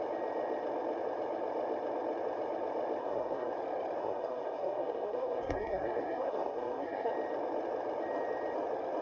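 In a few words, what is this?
reversing alarm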